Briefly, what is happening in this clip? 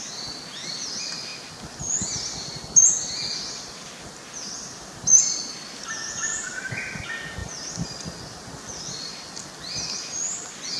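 Forest birds calling.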